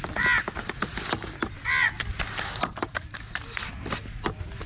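Hands slapping roti dough flat between the palms for the tandoor: sharp, irregular slaps at about four a second. A crow caws about three times, near the start and again around two seconds in.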